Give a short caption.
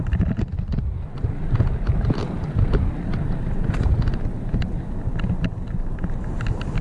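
Full-suspension mountain bike descending a rough dirt trail at race speed: heavy wind buffeting on the helmet-mounted microphone with a constant stream of clicks and rattles from the bike and its tyres over the bumpy ground.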